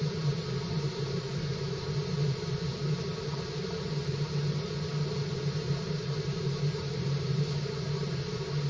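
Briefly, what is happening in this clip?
Water circulation system of a fish-farming tank running: a steady low hum with a rush of water, and several faint steady tones above it.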